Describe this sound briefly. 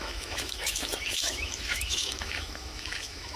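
Footsteps crunching and rustling through dry fallen leaves and twigs in uneven crackles.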